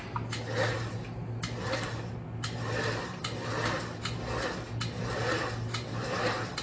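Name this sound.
bead roller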